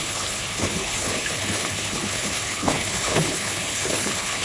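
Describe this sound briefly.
Oil sizzling steadily in a pot of sautéing chicken and aromatics.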